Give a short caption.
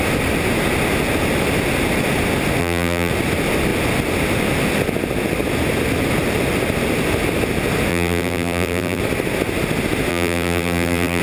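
Helicopter in flight: a steady, even rush of engine and rotor noise mixed with wind.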